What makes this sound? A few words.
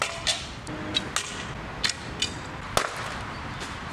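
arrow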